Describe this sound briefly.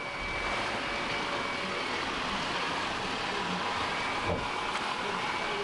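Jeep SUVs driving off-road through mud: the engine runs over a steady wash of tyre and mud noise.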